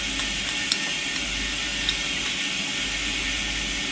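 Steady hiss and low hum of engine-room machinery and ventilation, with a couple of faint clicks about one and two seconds in.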